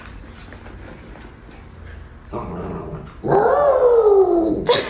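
Small white dog vocalizing: one long call a little over a second long, slowly falling in pitch, about three and a half seconds in, after a quieter sound. A short noisy burst follows near the end.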